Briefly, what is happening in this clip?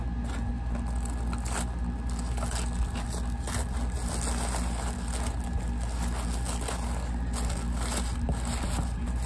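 Tissue paper crinkling and rustling as a foil seal sticker is picked and peeled off and the wrapping is pulled open, with scattered small crackles and clicks over a steady low hum.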